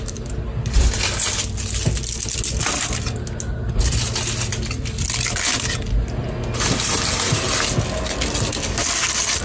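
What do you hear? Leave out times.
Aluminium-foil-wrapped tamales being set into a stainless steel steamer pot: the foil crinkles in several separate bursts, with light clicks of the packets against the pot's metal rack and sides.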